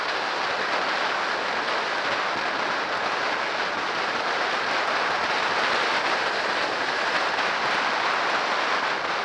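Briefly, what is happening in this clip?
Steady rush of wind and road noise on a motorcycle-mounted camera's microphone while riding at speed.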